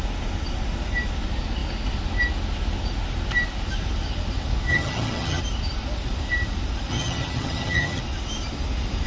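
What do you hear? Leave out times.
Car engine idling with a steady low rumble.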